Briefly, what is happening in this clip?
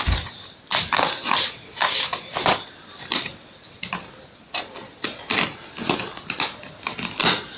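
Snap-off utility knife slitting the packing tape on a cardboard box, with the tape tearing open: many short, irregular cutting strokes with brief pauses between them.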